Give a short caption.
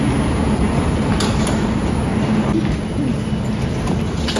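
Sydney light rail tram pulling into the platform and standing at the stop with a steady low hum.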